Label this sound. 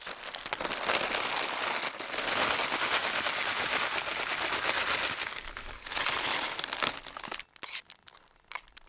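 plastic bag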